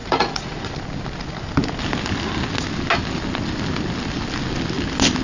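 Foil-wrapped fish grilling on a wire grate over an open wood fire: a steady sizzling hiss with sharp crackles and pops from the burning wood, about six of them, the loudest about five seconds in.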